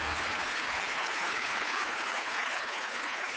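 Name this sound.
audience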